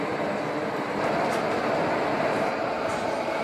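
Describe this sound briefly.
Steady, loud running noise of old stationary engine machinery.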